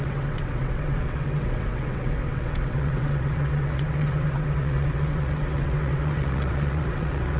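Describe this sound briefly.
Turbocharged GM 3800 L36 V6 running at a steady highway cruise, heard from inside the car's cabin over continuous tyre and wind noise.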